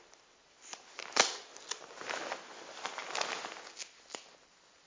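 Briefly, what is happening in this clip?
Close handling noises of tape being worked by hand: scattered rustling and small clicks.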